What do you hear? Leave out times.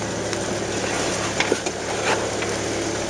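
4x4 engine running steadily at low speed while crawling a rocky trail.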